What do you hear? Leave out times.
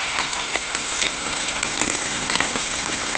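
Steady rain falling.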